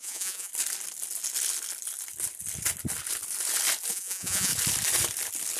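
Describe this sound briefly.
Clear plastic packet crinkling loudly and continuously as a small silicone funnel is pulled out of it.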